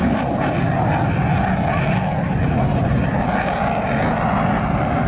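Loud, steady jet noise from a Hawker Hunter's Rolls-Royce Avon turbojet as the jet pulls up and climbs away.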